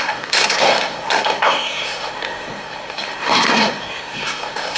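Plastic clicks and knocks from the mower's handle-mounted plastic battery housing being rotated back and handled, in an uneven string, loudest near the start and about three and a half seconds in.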